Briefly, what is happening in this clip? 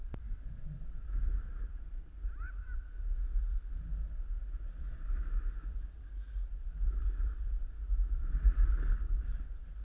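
Wind rumbling on the microphone of a skier's camera on a downhill run, with the hiss and scrape of skis on packed snow swelling and fading through the turns.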